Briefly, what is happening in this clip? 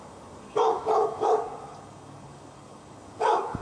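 A dog barking repeatedly.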